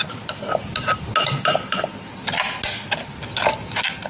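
Wooden pestle pounding chillies and garlic in a clay mortar: quick, irregular sharp knocks, about four or five a second, each with a short ring.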